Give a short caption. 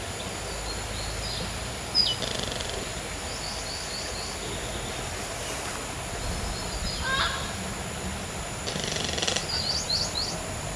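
Outdoor birdsong: scattered short, high, falling chirps from small birds.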